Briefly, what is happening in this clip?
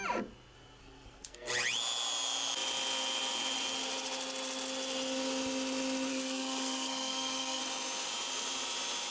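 CNC router spindle spins up and runs steadily with a high whine.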